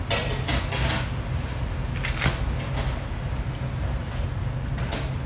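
Short rustles and clicks of wooden chopsticks, lettuce leaves and plastic takeout containers as slices of raw octopus are picked up and wrapped in lettuce, over a steady low hum. The bursts come near the start, about two seconds in, and again about five seconds in.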